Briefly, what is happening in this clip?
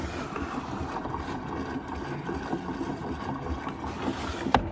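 Plastic clicks and knocks as the washing machine's facia and detergent drawer are handled.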